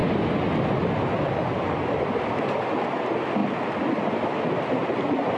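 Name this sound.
rushing noise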